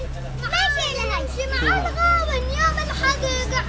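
A child's high voice chanting verses in Arabic, the notes gliding and held, over a steady low hum.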